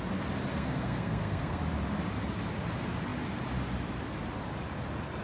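Street traffic noise: the low hum of a motor vehicle's engine, fading about halfway through, over a steady hiss of road noise.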